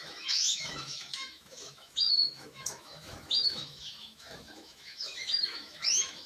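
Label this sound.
canary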